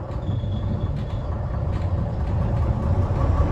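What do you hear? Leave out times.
Leyland Titan OPD2/1 bus's diesel engine heard from inside the saloon, running steadily under way.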